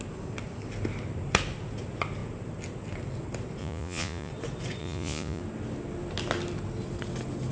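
A stiff paper strip being unrolled and unfolded by hand: scattered crisp paper crackles and clicks, the sharpest about a second in.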